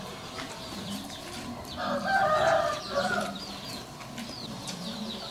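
Chickens calling: a louder chicken call of about a second, starting about one and a half seconds in, with a shorter call just after, over repeated short, high peeping chirps.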